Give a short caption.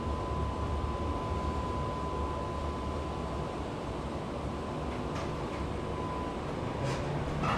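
Prague tram running along its line, heard from on board.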